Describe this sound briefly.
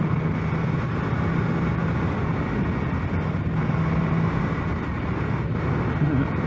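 Sport motorcycle cruising at a steady speed: the engine runs with an even hum under a constant rush of wind and road noise.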